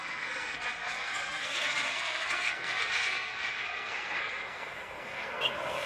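Twin 120 N model turbine engines of a CARF Su-27 radio-controlled jet in flight, a steady jet sound that swells louder near the end.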